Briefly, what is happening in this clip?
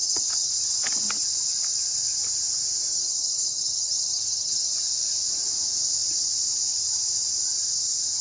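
A steady, high-pitched insect chorus, unchanging.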